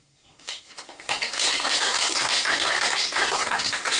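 Audience applauding. It begins about a second in and quickly builds into steady clapping.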